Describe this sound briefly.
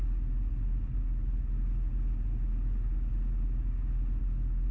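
Motorcycle engine running at a steady cruising speed, with a constant low rumble of wind and road noise.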